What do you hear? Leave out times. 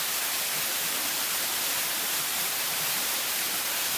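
Waterfall pouring over boulders and splashing into a pool at close range: a loud, steady rush of water.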